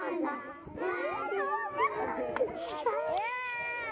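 Many young children's voices at once, chattering and calling out over one another, with some voices holding a sung note near the end.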